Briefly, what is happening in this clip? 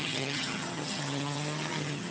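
Engines of several demolition derby cars revving and running hard, overlapping, their pitch repeatedly rising and falling as they accelerate and back off.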